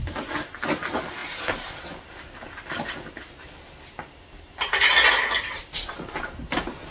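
Kitchen handling sounds: a plastic zipper bag of walnuts rustling, and walnuts being scooped into a measuring cup, with small clinks and knocks of dishes and utensils. A louder rustle of about a second comes just past the middle.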